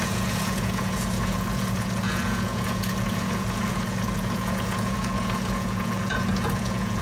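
Steady low kitchen-appliance hum with a faint higher tone, with a few light clinks of a ladle and spatula against the pot as broth is ladled over the rice and leeks.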